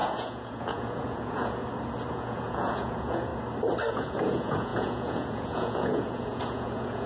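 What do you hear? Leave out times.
Irregular knocks and clatter of hands-on work on a wooden shipping-crate base as tie-down straps are taken off a motorcycle.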